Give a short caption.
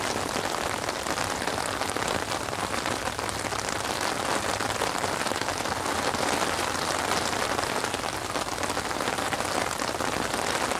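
Steady rain falling on open water: countless drops striking the surface in an even hiss that neither builds nor fades.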